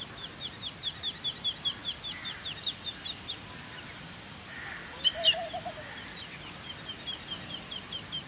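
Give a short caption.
Birds calling.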